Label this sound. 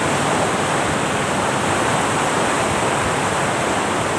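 ocean waves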